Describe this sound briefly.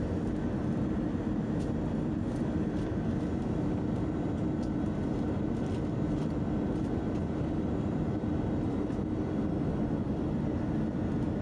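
Steady cabin noise inside an Airbus A319 during its arrival descent: a constant low rumble of the engines and airflow.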